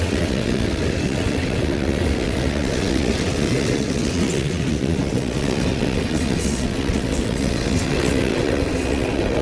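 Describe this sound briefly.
A freight train's tank cars and boxcars rolling past on steel wheels: a loud, steady rumble dotted with rapid clicks and clanks from the wheels on the rails.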